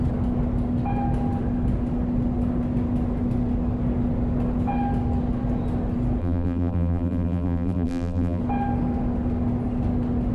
Hong-Kong::Sonar Subway, Causeway Bay Station
广东, 中华人民共和国/China